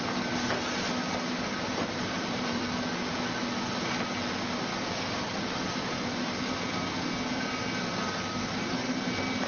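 Hand-held hot-air welder running, its blower giving a steady hiss with a low hum, while it heat-welds a seam in white roofing membrane under a silicone roller.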